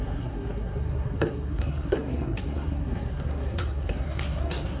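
Scattered light clicks and scrapes of hands mixing rice and curry on metal plates, over a steady low hum.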